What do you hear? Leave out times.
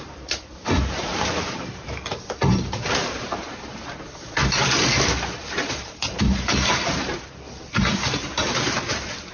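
Metal rake dragged through dry leaves, sticks and broken masonry on a concrete floor: a sharp clatter as it strikes.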